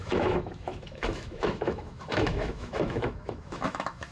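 Irregular knocks, clicks and scrapes of broken doorway trim being worked and pulled away inside a cargo van, with a sharp knock just after the start.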